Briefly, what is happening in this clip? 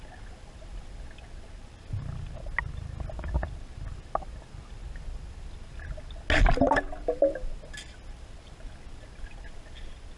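Water gurgling and sloshing heard underwater, broken by several sharp knocks.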